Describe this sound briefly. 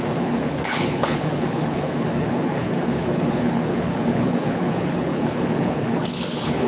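Welding-shop floor noise: a steady drone of machinery with a constant hum, broken by a few short hissing bursts.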